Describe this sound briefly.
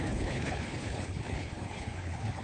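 Electric express passenger train passing through a station at speed.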